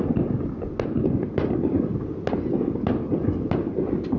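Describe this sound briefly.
Aerial fireworks exploding in a steady barrage.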